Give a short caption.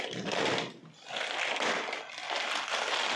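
Thin plastic packaging bag crinkling and rustling unevenly as hands tear it open and pull a small cardboard box out of it.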